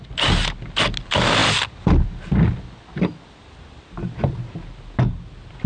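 Cordless drill boring through a cedar slab in a few short bursts, then a series of sharp knocks and taps as a metal pipe is worked into the freshly drilled hole.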